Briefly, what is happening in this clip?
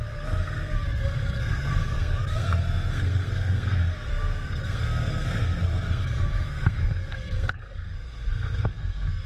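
Off-road trial car's engine running hard, heard from inside the cabin, its pitch rising and falling with the throttle.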